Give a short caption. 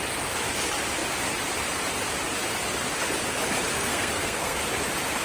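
Water rushing steadily through a breach in a beaver dam and splashing down in a small foaming waterfall.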